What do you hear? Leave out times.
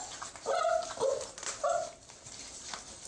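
A litter of five-week-old hound puppies whining and yipping as they crowd over a bone.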